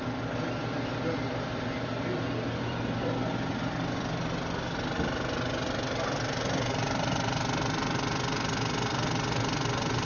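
Simplex 35 mm film projector running a film print: a steady mechanical clatter and hum, growing a little louder about halfway through.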